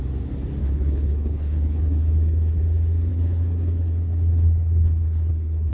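Low steady rumble of a car on the move, heard from inside the cabin, growing louder about half a second in.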